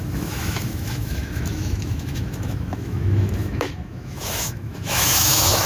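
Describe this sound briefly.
Dry, gritty sand-cement crumble rustling and hissing as gloved hands rake and sift through it in a basin.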